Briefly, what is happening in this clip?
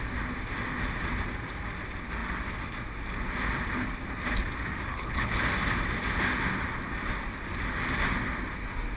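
Wind rushing over a GoPro's microphone, with the rumble of mountain-bike tyres rolling on tarmac.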